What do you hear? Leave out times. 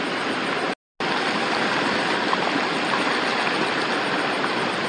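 A stream running steadily, a constant rushing of water.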